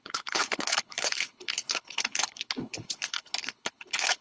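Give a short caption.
Hockey card pack wrapper crinkling and tearing as it is opened by hand, with the cards being slid out.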